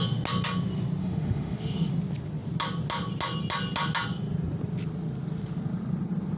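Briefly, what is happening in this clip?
A small hand hammer striking a freshly welded steel pipe joint on a bed frame, giving sharp metallic taps: a quick run of about four.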